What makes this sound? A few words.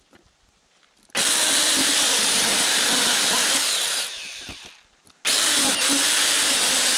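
power tool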